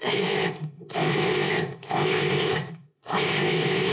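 Cuisinart 14-cup food processor pulsed about five times, the motor and blade whirring in short bursts with brief gaps between them. It is rough-chopping a first load of parsley, shallot, jalapeño and garlic.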